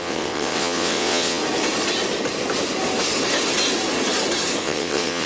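Train running along the track: a steady noise with wheels clattering over the rails.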